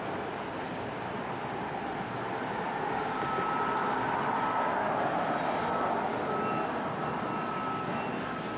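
Distant engine noise that swells to a peak about halfway through and then eases off. A thin, high, steady tone sounds on and off over it in the second half.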